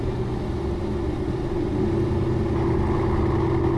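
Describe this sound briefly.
Mercedes-Benz O405N2 city bus's diesel engine running steadily, its pitch sinking slightly for most of the stretch.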